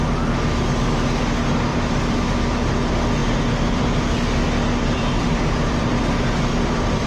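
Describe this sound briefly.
Sawmill machinery running: a steady, loud mechanical din with a constant low hum underneath.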